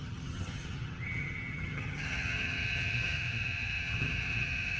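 Ice rink scoreboard buzzer sounding one long, steady, piercing blast of about three and a half seconds, starting a little over one and a half seconds in, with a single high tone just before it. A low rumble of the rink runs underneath.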